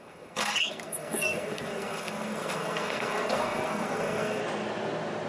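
Handling noise from a handheld camera being carried, with a sudden knock about half a second in and a brief squeak just after. From about a second in, a steady machine hum runs underneath.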